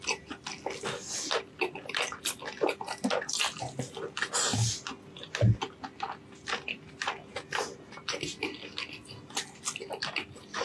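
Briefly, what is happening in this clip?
Close-miked chewing of braised pork belly and rice: wet smacking and squelching with many quick lip and tongue clicks.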